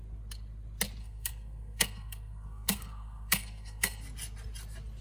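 A large knife chopping through a whole roast pig on a wooden board: a series of sharp chops, the heaviest about once a second, stopping about four seconds in.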